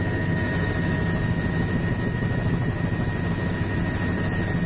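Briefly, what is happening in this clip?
Helicopter in flight heard from inside its doors-off cabin: steady rotor and engine noise with a constant high-pitched whine over it.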